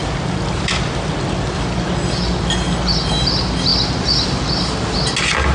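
Paintbrush and ceramic fairy-house piece being handled over a paint plate: light clicks and taps, one right at the start, one about half a second in and a small cluster near the end, over a low steady room hum. A faint series of short high chirps runs through the middle.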